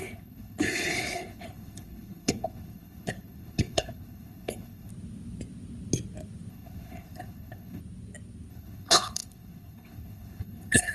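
A person trying to burp: a short, low, voiced burp-like sound at the start and a breathy exhale, then scattered small mouth clicks and gulps, with two louder short throat sounds near the end.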